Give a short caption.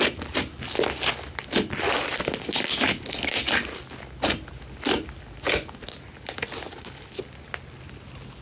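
Hands squeezing, poking and stretching glossy slime, giving irregular sticky clicks and crackling pops.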